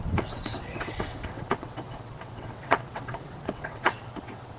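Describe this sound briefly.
Steady high insect chirring, with a dozen or so sharp separate clicks and short crinkling rustles as a foil balloon is squeezed and a long utility lighter is clicked at a Bunsen burner.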